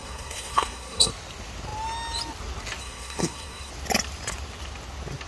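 Infant macaque giving a few short, faint coos, the clearest a brief arching call about two seconds in, among scattered soft clicks.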